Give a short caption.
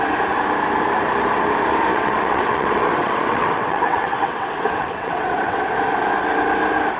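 Go-kart engine heard from an onboard camera, its pitch rising and falling again and again as it revs up and drops back.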